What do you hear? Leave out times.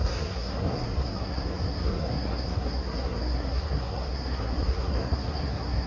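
Crickets trilling steadily, one continuous high-pitched note, over a constant low rumble.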